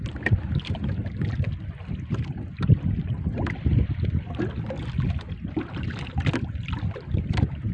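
Wind buffeting the microphone and water slapping against the hull of a small outrigger boat, with frequent short knocks and splashes.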